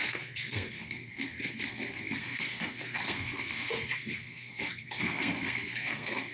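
A dog sniffing and nosing about inside a cardboard box and stepping into it, the cardboard rustling and scraping in short irregular crackles, with one louder knock right at the start.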